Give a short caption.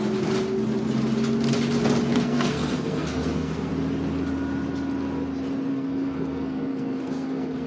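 New Flyer D40LF diesel city bus from inside near the front.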